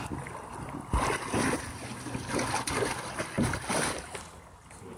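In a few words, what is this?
water splash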